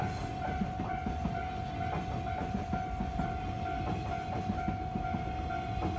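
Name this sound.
level crossing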